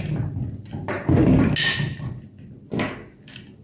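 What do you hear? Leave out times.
Metal clinks and knocks as a threaded steel tie rod with its nuts and a metal stretcher plate are handled and fitted onto a flanged rubber bellow joint.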